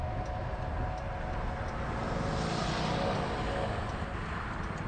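Motorbike running while being ridden, with heavy wind rumble on the camera microphone and a faint steady engine tone, as the bike slows to turn off the road.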